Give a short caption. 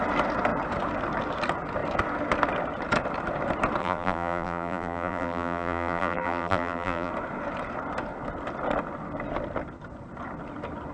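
O gauge three-rail model train running along the track, heard from inside one of its carriages: a steady rumble and rattle of wheels with many sharp clicks over the rails.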